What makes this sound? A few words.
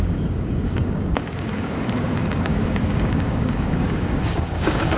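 tarp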